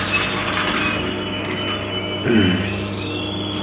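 Canaries in a breeding cage: soft wing flutter and faint chirps, over a low steady hum.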